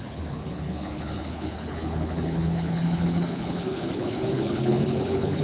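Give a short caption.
ZiU-682 trolleybus pulling away from a stop and passing close by: the hum of its electric traction motor rising in pitch as it gathers speed, over tyre and road noise.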